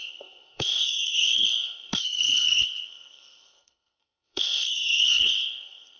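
Whistling fireworks: four shrill whistles in a row, each starting suddenly and holding a wavering high pitch for a second or more before fading out.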